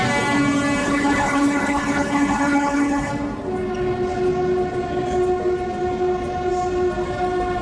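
Train horn sounding in long held blasts: one steady note for about three seconds, then a slightly higher note that holds on without a break.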